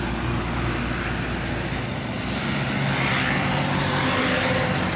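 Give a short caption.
Highway traffic: diesel trucks and smaller vehicles passing close by, tyre and engine noise swelling and fading as each one goes past, over a deep engine drone that rises and falls several times.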